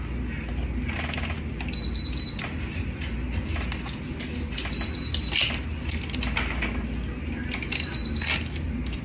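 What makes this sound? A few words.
heat press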